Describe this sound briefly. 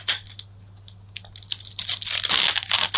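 Clear plastic packaging of an UltraFit USB thumb drive crinkling as it is worked open by hand.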